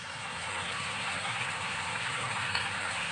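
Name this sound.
diesel engine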